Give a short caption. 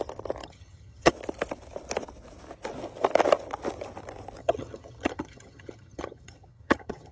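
Empty paper firecracker tubes clattering as they are scooped from a heap and packed upright into a metal tray: a steady run of small, irregular clicks and rattles, busier now and then.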